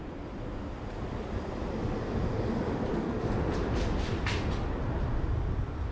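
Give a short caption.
Steady outdoor rumble of distant road traffic.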